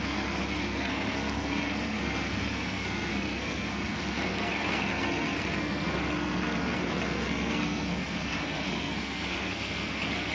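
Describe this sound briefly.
Paddy thresher running steadily, a loud continuous mechanical noise.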